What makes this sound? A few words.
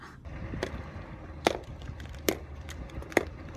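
impact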